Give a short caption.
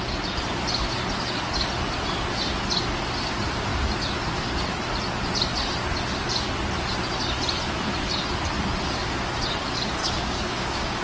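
Small birds chirping repeatedly over a steady background hiss.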